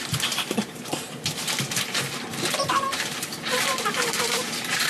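Skinless longganisa sausages sizzling and crackling in hot oil in a nonstick frying pan. Faint wavering calls sound in the background about halfway through and again a little later.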